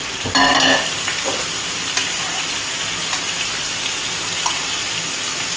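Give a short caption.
Steady hiss of food sizzling in a pan on the stove.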